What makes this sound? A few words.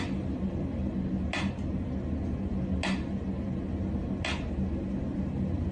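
metronome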